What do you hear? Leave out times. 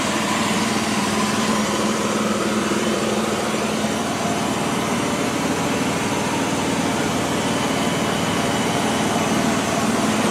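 Small gasoline engine of a portable air compressor running steadily at a constant speed.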